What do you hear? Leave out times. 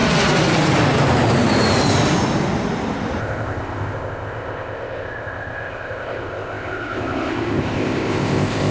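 Airliners coming in to land pass low overhead one after another, about four passes. Each engine noise swells to a peak and fades, with a whine that falls in pitch as the plane goes by.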